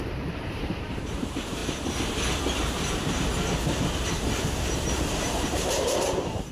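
Local passenger train running along the track, heard from inside a coach by an open window: a steady noise of wheels and running gear, with a cluster of sharp clicks about six seconds in.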